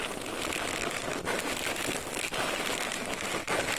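Dry scratching and crackling of a thin bamboo stick rubbing inside an ear canal, heard very close up. It is a continuous scratchy rustle with sharp clicks about once a second.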